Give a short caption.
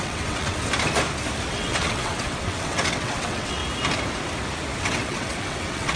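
Mawag KS 1 F2 duplex slitter with automatic sheet feeder running, metal sheets being fed through for guillotine and roller slitting.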